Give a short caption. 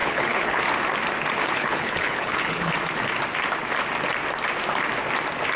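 Large theatre audience applauding steadily, a dense patter of many hands clapping that carries on without a break.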